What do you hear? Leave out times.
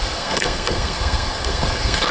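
Screwdriver turning a screw into a stainless steel antenna mount plate, making a few short metallic clicks and squeaks, over a low wind rumble on the microphone.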